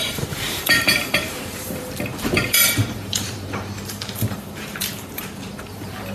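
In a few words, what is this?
cutlery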